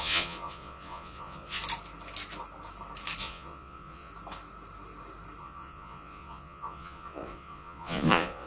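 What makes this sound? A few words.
water tap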